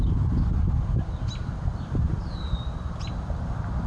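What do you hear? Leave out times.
Birds calling.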